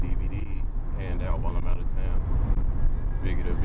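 Steady low rumble of a car in motion, heard from inside the cabin on a phone microphone, with a man's voice speaking at moments over it.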